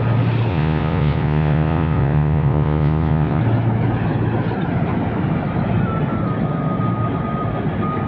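John Deere 5050D tractor's diesel engine working under load while driving a PTO-powered Raja straw reaper through wheat stubble: a steady, loud mechanical rush of the engine, cutter, threshing drum and blower. The engine's low hum drops away about halfway through as the tractor moves past.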